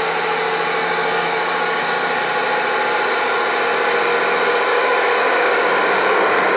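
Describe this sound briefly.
Dapol Class 29 model locomotive's DCC sound decoder playing a diesel engine running, a continental engine recording chosen to resemble the Paxman Ventura, through the model's small speaker with some hiss. It grows steadily louder as the locomotive approaches.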